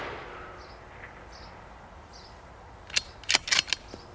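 The report of a moderated 6.5 Creedmoor rifle shot dying away. About three seconds in comes a quick run of sharp metallic clicks as the bolt-action Accuracy International AT-X's bolt is lifted, drawn back to eject the case and pushed forward to chamber the next round.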